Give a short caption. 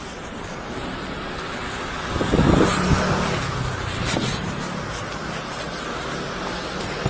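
Work-truck noises: scattered knocks and clicks of doors and gear.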